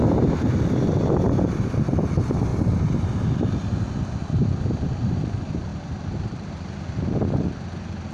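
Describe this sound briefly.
Road vehicles passing close by.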